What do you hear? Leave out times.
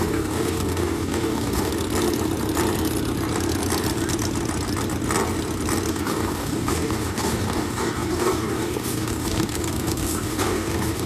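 Car engine running steadily at a constant note, with no climbing rev of a launch.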